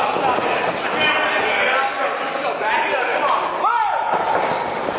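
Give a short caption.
Pro wrestlers grappling and striking in the ring.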